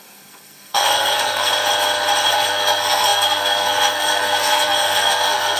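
Harrison engine lathe running, a steady mechanical hum with a high gear whine, starting abruptly about half a second in.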